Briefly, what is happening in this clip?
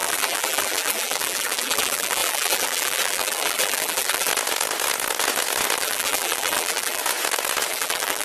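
Shogun SF895 Pop Corn Fountain firework burning, its spray of sparks and bursting stars making a dense, continuous stream of rapid pops and crackles over a steady hiss.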